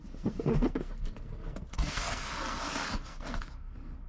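Cardboard shipping box being handled: a few knocks, then the box thumps down on the bench about two seconds in and is slid across it with a scraping hiss for about a second.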